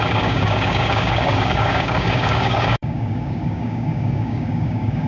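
Hot frying oil sizzling in a pot under a steady low hum; about two and a half seconds in, the sizzle cuts off abruptly, leaving a quieter hum.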